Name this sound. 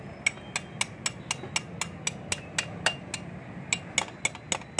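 metal tool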